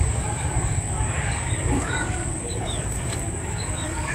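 Birds chirping outdoors: a scatter of short, high, falling chirps and a rising call, over a steady low rumble.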